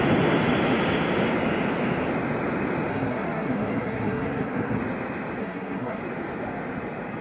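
Freight train of tank wagons passing at speed, its rumble fading steadily as the train pulls away down the line.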